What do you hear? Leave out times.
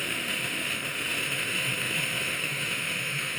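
Motorcycle being ridden on the road, heard from a camera on the bike: steady wind rush over the microphone with the engine running underneath, its pitch gliding up and down as the rider accelerates and eases off.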